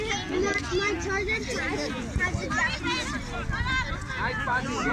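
Children's voices calling and shouting to one another during a soccer game, several high voices overlapping at once, with a brief low thump about two and a half seconds in.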